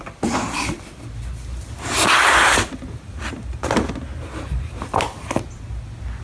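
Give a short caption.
Hands handling a car amplifier: rubbing and sliding noises.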